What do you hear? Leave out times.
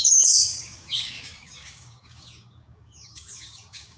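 Saffron finch (canário-da-terra) singing.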